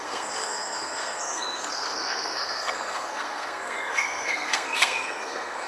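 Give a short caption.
Birds calling.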